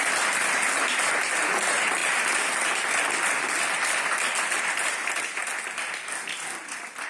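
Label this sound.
crowd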